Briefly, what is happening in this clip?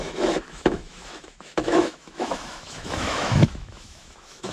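Snow shovel being pushed through packed snow and scraped across wooden deck boards: a series of irregular scrapes and crunches, with footsteps crunching in the snow.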